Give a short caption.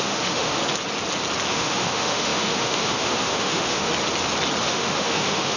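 Steady, even rain, a dense patter of drops with no thunder.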